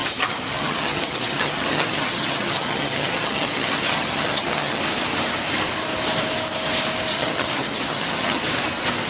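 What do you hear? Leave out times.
Steady clattering din of a motor stator production line: machinery running with many small clicks and knocks.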